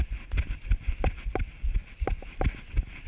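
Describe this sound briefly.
Footsteps of a person running on a grassy, muddy trail.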